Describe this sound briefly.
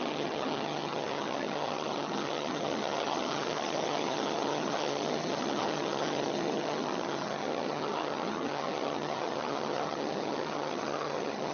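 Ocean surf washing onto a beach in a continuous, steady rush.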